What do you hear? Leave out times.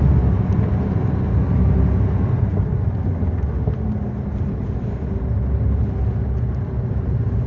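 Caterpillar C13 diesel engine of a NABI 40-SFW transit bus, heard from the back seats inside the bus.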